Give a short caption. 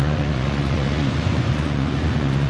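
EMD SD50 diesel-electric locomotive with a 16-cylinder two-stroke engine, working hard as it hauls a loaded tank-car train.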